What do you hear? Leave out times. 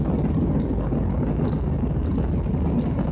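Jet airliner's engines at takeoff and climb power, heard inside the passenger cabin: a steady, loud, deep rumble with a rush of air.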